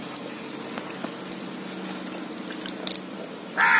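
A crow cawing once about four seconds in, over a steady low hum.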